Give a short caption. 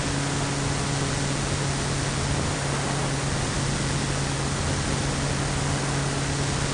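Steady rushing airflow noise on the built-in microphone of a keychain camera riding on a Cularis RC glider in flight.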